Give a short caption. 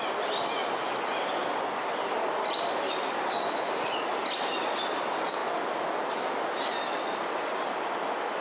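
Outdoor evening ambience: a steady high-pitched insect drone with short bird chirps scattered throughout, over a steady background noise.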